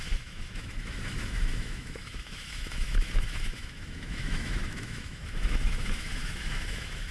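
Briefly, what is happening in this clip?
Wind rushing over the microphone of a skier moving downhill, with the hiss of skis sliding on snow that swells and fades with each turn.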